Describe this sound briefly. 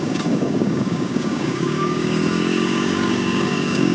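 Dirt bike engine running under way, its pitch rising and falling as it revs and shifts, with wind rushing over the microphone.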